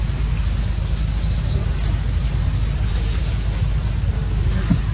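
Outdoor ambience of insects chirping in short buzzy trills about once a second, over a thin steady high whine and a low rumble.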